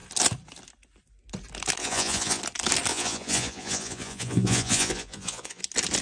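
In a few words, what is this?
plastic packaging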